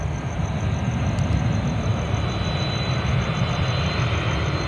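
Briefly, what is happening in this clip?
Jet airliner engines running, with a high whine that slowly falls in pitch.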